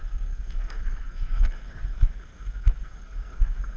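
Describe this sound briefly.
Boat on a trailer towed over a rough, seaweed-covered slipway, jolting and knocking irregularly over a steady low rumble.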